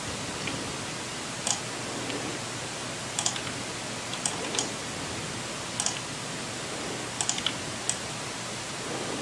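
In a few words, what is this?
computer mouse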